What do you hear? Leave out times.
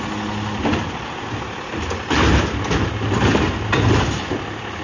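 Automated side-loader garbage truck at work: the diesel engine runs and revs up and down as it drives the lifting arm. Repeated clanks and bangs come from the arm and body, with hisses of the air brakes between them.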